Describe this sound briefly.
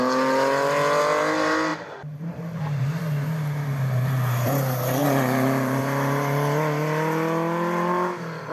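Rally cars passing one at a time, about four in turn. Each is heard with its engine revs rising and falling through gear changes as it brakes and accelerates hard away. Among them are a BMW E30 and an air-cooled classic Porsche 911.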